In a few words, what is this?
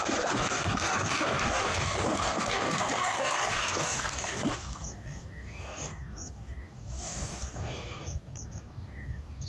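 dog splashing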